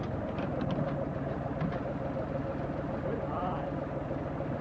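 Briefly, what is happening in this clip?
Farm tractor engine running steadily as its front-end loader fills a manure spreader.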